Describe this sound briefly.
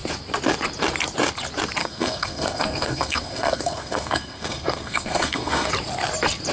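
Close-up chewing and crunching: a man eating rice with laab and biting raw vegetable stems, a string of small irregular clicks and crunches.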